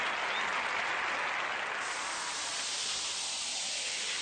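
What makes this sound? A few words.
applause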